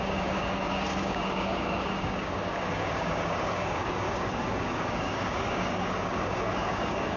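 Steady diesel engine drone from a multi-axle heavy-haul transporter moving slowly off with a steel rail bridge span loaded on it, with crowd chatter underneath.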